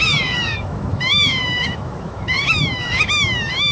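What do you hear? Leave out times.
Wading birds calling.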